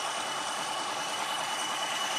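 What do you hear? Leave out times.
Stainless-steel railroad passenger car rolling slowly past close by on curved track.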